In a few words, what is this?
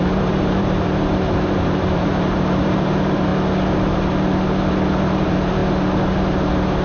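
motor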